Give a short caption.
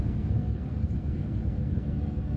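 Inside the cabin of a Boeing 787-8 climbing after takeoff: the steady rush of airflow and the Rolls-Royce Trent 1000 engines at climb power, with a steady whine held throughout.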